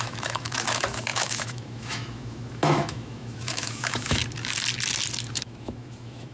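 Parchment baking paper crinkling and rustling as a slab of oat bars is lifted out of a metal baking tray, with one sharp knock about halfway through; the rustling stops about five seconds in.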